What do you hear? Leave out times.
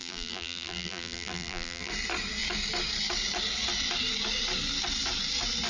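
Hexbug Spider remote-control robot walking.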